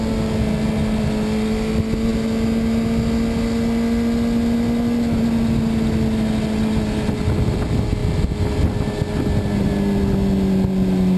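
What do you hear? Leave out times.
Suzuki sport bike's engine running at highway cruising speed under rushing wind, one steady engine note throughout.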